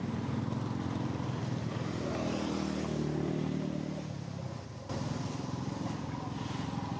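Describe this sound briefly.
An engine running steadily.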